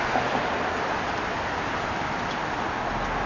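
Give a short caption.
Metal clicks and a knock as a car hood's prop rod is unhooked.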